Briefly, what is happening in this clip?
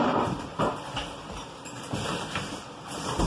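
Irregular knocks, scrapes and short crackling tears as old wall covering is pried and pulled away from a plaster wall.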